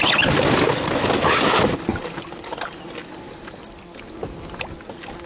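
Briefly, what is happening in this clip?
Wet gill net being hauled by hand over the side of an inflatable boat.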